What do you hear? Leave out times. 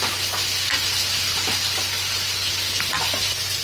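Spatula stirring a thin liquid in a stainless steel saucepan, with faint scrapes and taps.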